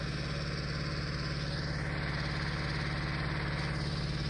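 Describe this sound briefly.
Boat engine running steadily with an even hum. It grows slowly louder.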